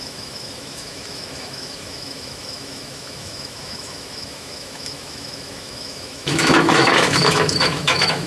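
Crickets chirping steadily at night. About six and a half seconds in, a loud metallic clatter of knocks as a folding two-burner camp stove's lid and side windscreens are swung open and handled.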